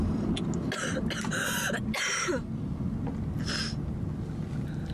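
A woman coughing with a cold: a quick run of several coughs between about one and two and a half seconds in, then one more a second later. The steady road rumble of the moving car's cabin runs underneath.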